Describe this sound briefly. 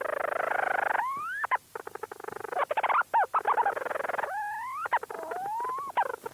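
Leach's storm petrel calling from inside its burrow, recorded close up: a long churring trill, broken by rising slurred notes and rapid stuttering chatters, which are the loudest part.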